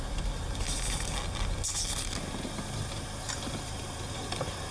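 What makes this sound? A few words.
car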